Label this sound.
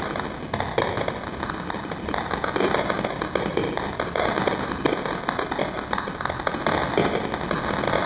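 garden hose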